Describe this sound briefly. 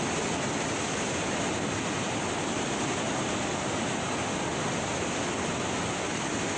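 Kosi River floodwater rushing and churning past the Koshi Barrage in heavy flood: a steady, loud rush of turbulent water.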